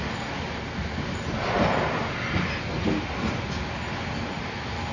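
Limited express train running along the line, heard from inside the passenger car: a steady rumble of wheels on rail, with a brief rush of noise about two seconds in.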